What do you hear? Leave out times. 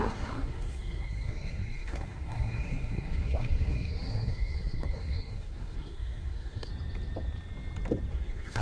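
Water splashing in several bursts as a hooked bass thrashes at the surface and is reeled in beside a kayak.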